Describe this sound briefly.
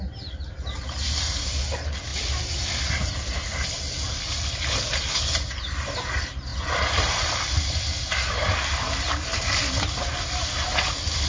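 Chickens clucking over a steady low hum and background noise.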